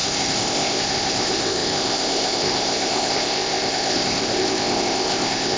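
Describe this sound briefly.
Band sawmill running with its blade cutting through a thick pear log, a steady hissing whine with no break.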